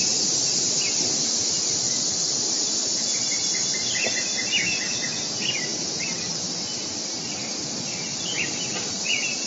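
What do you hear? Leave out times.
Steady high-pitched drone of an insect chorus, with scattered chirps over it throughout.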